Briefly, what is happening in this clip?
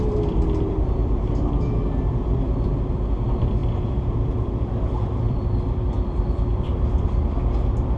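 Enoshima Electric Railway train running, heard from the driver's cab: a steady rumble of wheels on rail and a constant motor hum.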